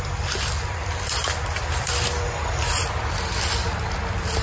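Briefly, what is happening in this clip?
Footsteps crunching irregularly through dry leaf litter and twigs, with brushing from plant stems and leaves, over a low steady rumble.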